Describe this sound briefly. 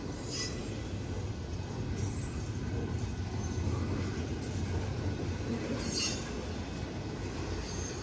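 Union Pacific double-stack intermodal well cars rolling past close by: a steady rumble of steel wheels on rail, with occasional sharp clacks as wheels cross rail joints.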